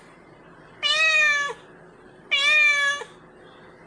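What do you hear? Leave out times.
Domestic cat meowing over and over.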